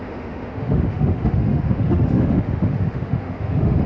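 Uneven low rumble of air buffeting the microphone, louder from about a second in, while a woman bites into and chews a slice of soft cream cake.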